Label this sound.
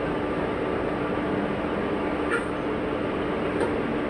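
train horn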